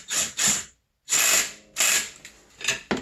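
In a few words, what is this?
hand tools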